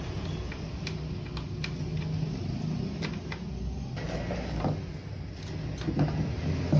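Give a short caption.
Light clicks and taps of hands handling a circuit board and metal parts inside an open amplifier chassis.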